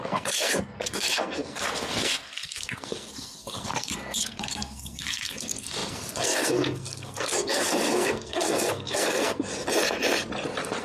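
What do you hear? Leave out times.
Close-miked slurping and chewing of noodles in spicy broth: repeated wet slurps and mouth sounds with many small sharp clicks.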